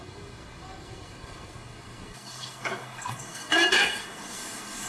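Glass lid of a water-sealed glass pickle jar clinking against the jar's rim as it is lifted off: a light clink about three seconds in, then a louder ringing glass clink around four seconds.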